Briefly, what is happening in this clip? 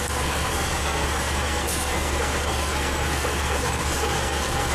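Alaskan Malamute mother dog panting, over a steady low hum and hiss.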